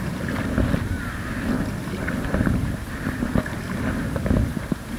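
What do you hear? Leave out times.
Stand-up paddle board being paddled on a lake: the paddle blade dipping and pulling through the water with splashes and drips. Wind rumbles on the microphone throughout.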